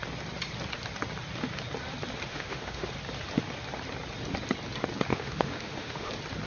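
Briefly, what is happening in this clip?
Steady rain falling on pond water and leaves, over fast-flowing muddy floodwater rushing through the weeds.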